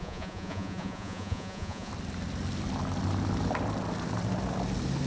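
Bugatti Chiron Super Sport's quad-turbo W16 engine running as the car drives slowly past, getting louder about halfway through, with the engine note rising in pitch near the end as it accelerates away.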